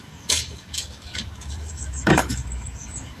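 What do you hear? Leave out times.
Manure compost being shaken through a hand sieve: a few scattered clicks and knocks.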